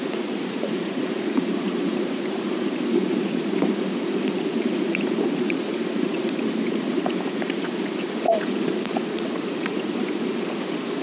Kanaleneiland, Utrecht, The Netherlands - hydrophones & work
Hydrophones in canal + stereo microphone
12 March, 13:30